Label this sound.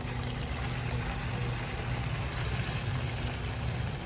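frying oil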